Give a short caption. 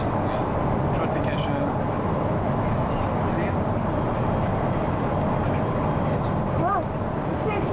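Steady engine and road rumble heard from inside a moving city bus.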